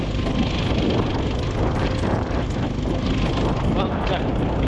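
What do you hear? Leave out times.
Motorcycle running over a rough gravel track: steady low engine and road noise with frequent short rattles and knocks from the bumps.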